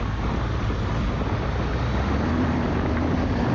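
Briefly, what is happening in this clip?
Motorcycle running along a gravel trail, its engine note steady under heavy wind rush on the microphone.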